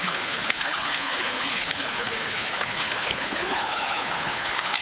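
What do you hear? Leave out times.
Ice hockey game heard from the stands: a steady hum of spectator chatter with sharp clacks of sticks and puck on the ice and boards scattered throughout.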